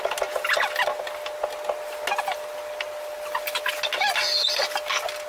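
Hands handling a glass-door wine fridge while it is fitted into a cabinet: scattered clicks and taps and a few short squeaks, loudest about 0.5 s in and about 4.1 s in, over a steady faint hum.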